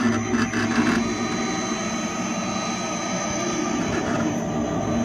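Advanced Plotting Devices 15-inch portable cutting plotter running as it cuts a stencil: a steady mechanical whir from its motors driving the cutting head and rollers, with a thin high tone over it.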